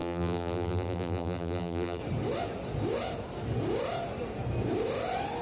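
An engine revving in a string of short rising sweeps, one after another, over a steady background din.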